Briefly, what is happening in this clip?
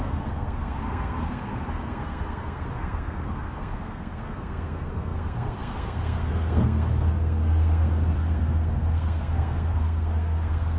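Street traffic noise.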